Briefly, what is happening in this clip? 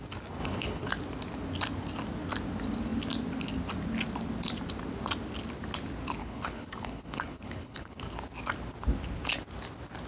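Open-mouthed chewing of Hubba Bubba bubble gum.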